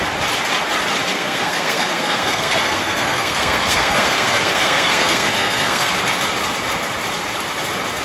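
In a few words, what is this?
rain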